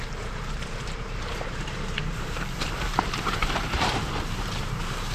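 Mountain bike rolling down a wet, rocky dirt trail: a steady rumble of tyres on dirt and rock with wind rushing over the microphone, and a few sharp knocks and rattles from the bike over the rocks.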